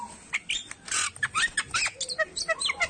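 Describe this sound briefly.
A myna calling, a mix of harsh squawks, chirps and short falling whistles.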